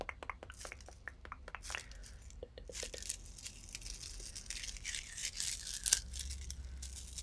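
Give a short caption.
Beaded stretch bracelets with small metal disc charms handled close to the microphone.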